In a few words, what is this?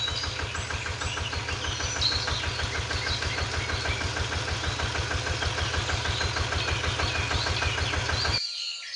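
electric motor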